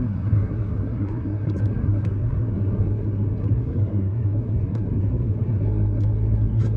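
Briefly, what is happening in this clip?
Car interior while driving: the engine's low hum and road rumble, stepping to a new pitch several times as the car changes speed.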